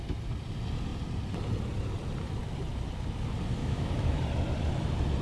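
Toyota Tacoma pickup's engine idling as the truck backs up slowly, a steady low rumble.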